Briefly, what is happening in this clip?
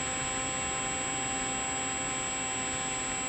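Electric motor and pusher propeller of a Bixler 3 RC plane in flight, heard from the camera on board: a steady whine with rushing air.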